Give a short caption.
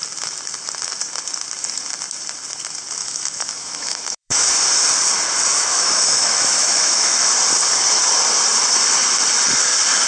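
Steady hiss of rain in a forest.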